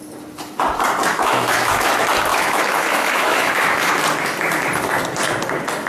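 A small group of people clapping. The applause starts suddenly about a second in and tapers off near the end.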